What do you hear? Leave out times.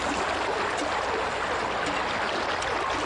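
Shallow river water sloshing and trickling as gravel is washed through rattan sieves, with scattered small splashes.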